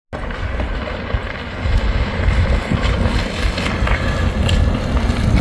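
Wind buffeting the microphone while an Engwe Engine Pro fat-tire folding e-bike rolls over asphalt, a steady, uneven low noise.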